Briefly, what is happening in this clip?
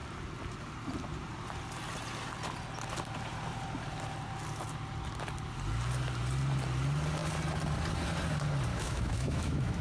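Engine of a lifted Jeep Cherokee XJ running as it crawls along a dirt trail toward the camera, getting gradually louder.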